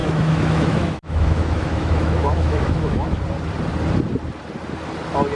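Small boat's motor running steadily under way, a low even hum, with wind buffeting the microphone. The sound cuts out for an instant a little under a second in.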